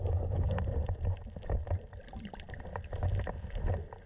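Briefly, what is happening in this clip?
Muffled underwater water noise heard through a submerged camera housing: uneven low rumbling and gurgling of water moving around the camera, swelling and easing irregularly.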